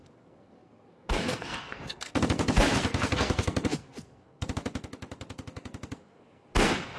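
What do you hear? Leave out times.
Gunfire in a staged shootout.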